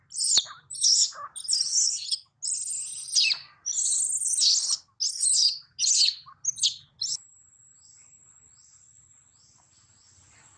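A baby long-tailed macaque screaming in distress: a rapid run of shrill, high-pitched cries, an infant calling for its mother. The screams stop about seven and a half seconds in, leaving only a faint steady high tone.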